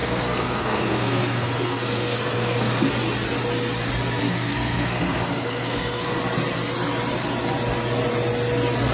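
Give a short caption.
Eureka Maxima vacuum cleaner running steadily, its floor nozzle being pushed over carpet, with a steady motor hum and whine.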